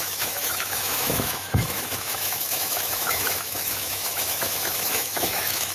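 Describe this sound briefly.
Hands tossing and mixing thin strips of norin noodle dough with boiled meat in a plastic basin: a steady soft rustling and squishing of the oiled strands.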